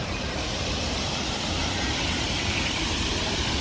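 Steady outdoor ambient noise: a low rumble under an even hiss, with no distinct events.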